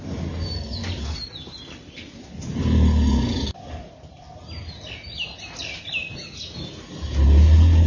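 Small birds chirping in short, high, falling calls, over a low rumbling noise that swells twice, once about two and a half seconds in and again near the end.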